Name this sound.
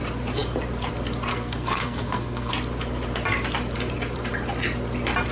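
chewing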